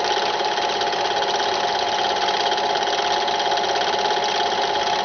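Cine film projector running: a steady whirr with a fast, even ticking from the film advancing.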